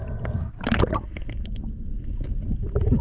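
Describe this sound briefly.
Underwater noise picked up by a diver's camera: a steady low rumble of water moving around the housing, with gurgling.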